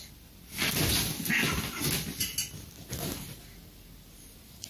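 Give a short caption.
Two domestic cats in a brief fight.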